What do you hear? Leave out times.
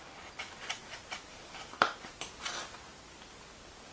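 Small carving knife making short controlled cuts in maple wood: a series of crisp snicks and brief scraping strokes at irregular intervals, a few close together at times.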